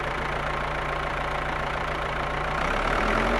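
Tractor engine running steadily; about two and a half seconds in it gets a little louder, with a deeper hum and a higher steady tone coming in.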